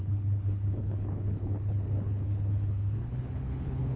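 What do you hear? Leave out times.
A full-size speedboat's engine running steadily, heard from the helm.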